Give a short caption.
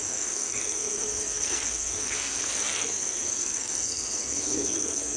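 Steady high-pitched drone of insects in the riverside vegetation.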